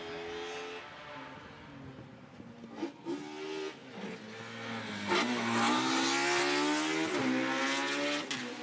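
Race car's engine at full throttle, revving up through the gears as it approaches and passes close: the engine note climbs and drops back at each gearshift, and it is loudest in the second half.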